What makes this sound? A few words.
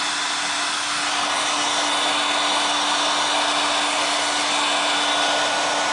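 heat gun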